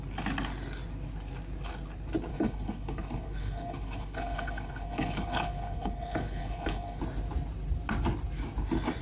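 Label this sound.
budgerigars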